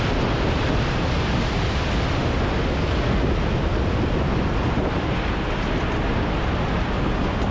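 Steady, loud wind and road noise from a vehicle driving along, with a rapid run of light ticks near the end.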